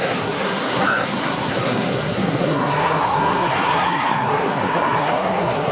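Steady surf and wind noise at the beach. About halfway through, a distant aircraft engine drone comes in, its pitch slowly falling.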